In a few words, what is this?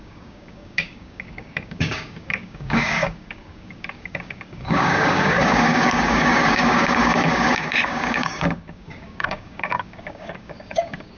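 cordless drill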